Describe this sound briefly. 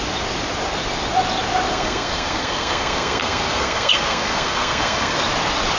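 Steady outdoor hiss with a few faint, short bird calls.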